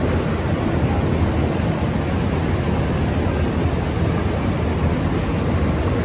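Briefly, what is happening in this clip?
Whitewater rapids rushing steadily over rock ledges: a constant, even roar of fast water.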